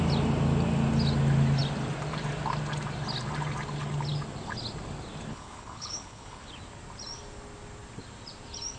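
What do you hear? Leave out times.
Coolant pouring from a jug through a plastic funnel into a car's radiator filler neck.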